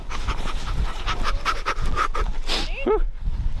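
A man panting hard as he runs down a snowy slope, his footsteps crunching in the snow in quick, irregular steps.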